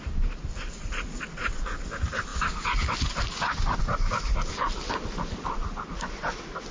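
A dog panting quickly and faintly, short even huffs at about four a second.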